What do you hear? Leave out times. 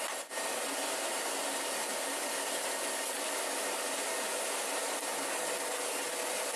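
Steady hum and hiss of running machinery and ventilation, with a constant mid-pitched whine.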